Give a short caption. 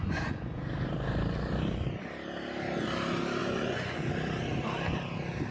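Motor scooter engines on a steep hill road.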